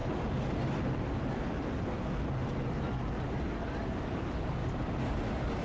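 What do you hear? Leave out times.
R188 subway train running on the rails.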